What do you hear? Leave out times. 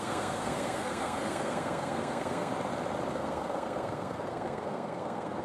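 Engines of several fishing boats and outrigger jukung running steadily as a continuous drone, mixed with surf washing onto the shore.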